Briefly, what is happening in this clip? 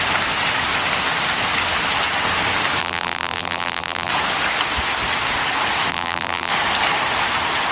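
Heavy rain pouring steadily, picked up by a Ring doorbell camera's microphone.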